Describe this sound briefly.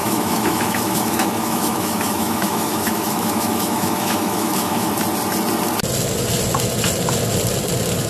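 Egg fried rice stir-frying in a nonstick wok: a steady sizzle, with a few light taps and scrapes of the spatula against the pan as the rice is tossed and its clumps broken up.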